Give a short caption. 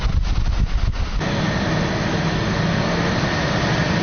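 Diesel railcar running along the line, heard from inside the car: engine and wheels on the rails make a loud, steady rumble. It starts as a deep rumble with regular clicks.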